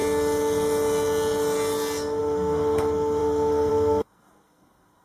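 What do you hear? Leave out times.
Electric thickness planer running with a steady whine.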